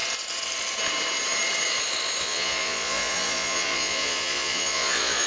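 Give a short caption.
Electric belt sander running steadily, its abrasive belt wrapped around a chrome-plated tubular front axle, grinding off chrome and rust to clean up a cracked weld.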